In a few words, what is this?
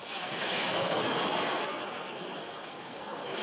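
ocean waves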